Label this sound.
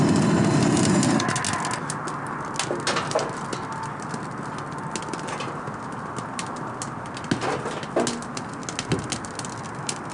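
wood fire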